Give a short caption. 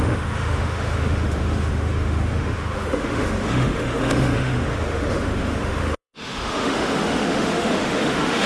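Motor vehicle engine running while driving, with road noise; the engine note shifts up and down from stretch to stretch.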